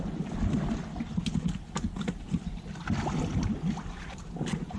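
Water lapping against shore rocks, with many short, irregular knocks and clicks.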